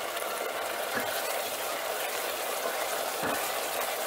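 Thick tomato-and-vegetable pasta sauce sizzling in a saucepan as it is stirred with a spoon: a steady hiss, with a couple of light knocks about a second in and near the end.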